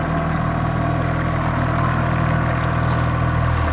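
Outboard motor running steadily at trolling speed, an even, unchanging engine note.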